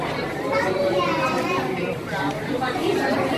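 Background chatter: several people, children among them, talking indistinctly in a large indoor hall.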